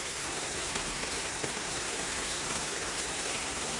Alnwick, UK - Waterglass ... water sculpture ...
Alnwick gardens ... Waterglass by William Pye ... the installation produces a membrane of water around 330 degrees of a circle ..? the effect is like looking through a window ... the slightest breeze causes the effect to shimmer ... walked slowly to the centre ... lavalier mics clipped to baseball cap ...